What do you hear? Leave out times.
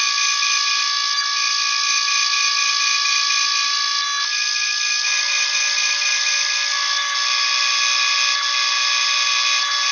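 Super Prolight 1000 CNC mill cutting aluminium plate, played back sped up twenty times so that the spindle and cutting sound becomes a steady high-pitched whine. The pitch steps to a new tone a few times as the cut changes.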